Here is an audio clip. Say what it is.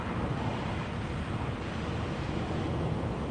Soundscapes > Nature
Thunderstorm - 2025-05-03 17.50 (5:50pm)
This is my first long recording with my new Shure MV88+ Video Kit which is capable to record stereo field recordings. I haven't edited much but only cut the boring start and ending of the sample. No filters were applied but a subtle normalisation so both stereo channels are in equal volume. If you want to use it you have to remove some wind or other disturbing sounds for yourself.
MV88, rain, Shure, thunder, thunderstorm